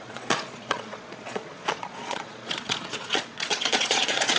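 Toy packaging being handled and opened: scattered clicks and taps of a small cardboard box and plastic wrapper, with a burst of crinkling about three and a half seconds in.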